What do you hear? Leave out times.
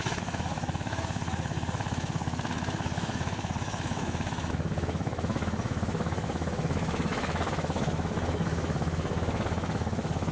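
Helicopter running on the ground, its rotor beating in a fast, steady rhythm.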